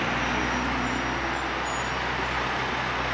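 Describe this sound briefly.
Heavy expressway traffic noise: a steady wash of car and truck tyres and engines.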